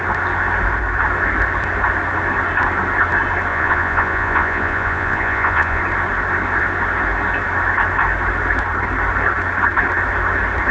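Steady hiss and low hum from an open microphone on a narrow-band web-conference audio line, with a few faint clicks scattered through.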